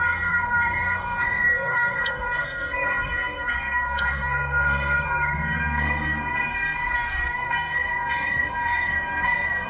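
Level crossing warning bell ringing, a bright metallic ding repeating steadily, over a low rumble. It is the crossing alarm signalling that a train is approaching.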